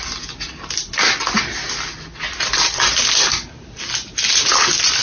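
Packaging being handled and opened: faint rustling and scattered clicks, with one sharper click about half a second in.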